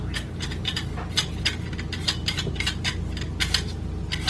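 A carrot being shaved into long thin strips with a handheld julienne peeler: quick, even scraping strokes, about three a second.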